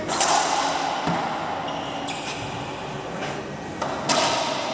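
Racquetball rally: a series of sharp hits of the ball off racquets and the court walls, roughly one a second, echoing in the enclosed court, the loudest near the start and about four seconds in.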